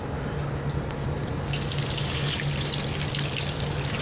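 Breaded chicken tender frying in a commercial deep fryer: the hot oil starts sizzling and bubbling a little under two seconds in, over a steady low hum.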